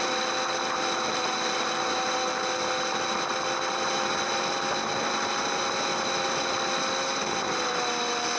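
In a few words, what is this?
motorcycle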